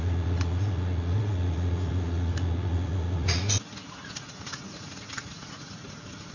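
Steady low hum with a few faint clicks, cutting off suddenly just before four seconds in and leaving quieter room tone with a few faint ticks.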